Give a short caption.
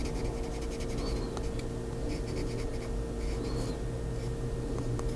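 Colored pencil scratching back and forth on paper as it shades.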